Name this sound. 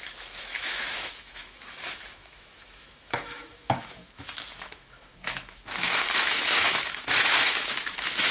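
plastic bag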